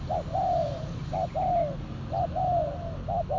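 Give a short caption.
Spotted doves cooing.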